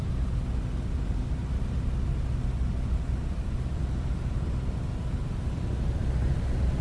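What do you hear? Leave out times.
Propeller plane's engine drone heard from inside the cabin, steady and low.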